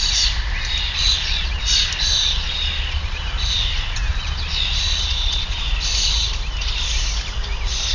10:17 Berlin, Buch, Moorlinse - pond, wetland ambience
Deutschland, 27 June 2021